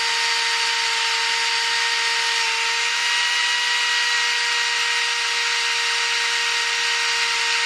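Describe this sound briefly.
Hand-held electric drill running at high speed with a very small bit, drilling a pilot hole into a spot weld in a steel pulley. It makes one steady, high motor whine.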